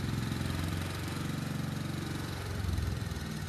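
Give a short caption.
Engine of a small sanedo tractor running steadily as it drives along spraying.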